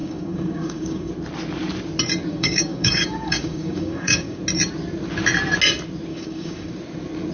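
Metal fork scraping and clinking against a plate while picking up arugula salad: a string of short clinks from about one and a half to five and a half seconds in, the last one the loudest. A steady low hum runs underneath.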